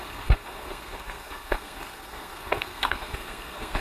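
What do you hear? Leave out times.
Eating sounds at a table: quiet chewing and handling of battered quail eggs (kwek kwek) by hand, broken by a few sharp knocks.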